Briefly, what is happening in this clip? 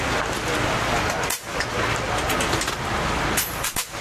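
PCP air rifles firing at benchrest.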